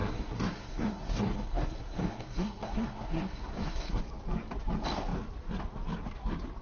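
Steam train running, with steam hissing over a steady beat of about two or three pulses a second. A sharper knock comes about five seconds in.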